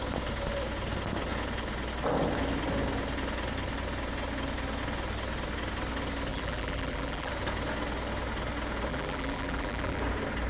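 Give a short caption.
Steady low rumble of a vehicle's engine and road noise.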